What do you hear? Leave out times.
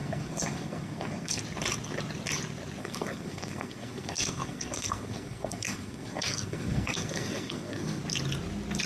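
A person chewing a mouthful of momo dumplings: faint, irregular wet clicks and smacks of the mouth.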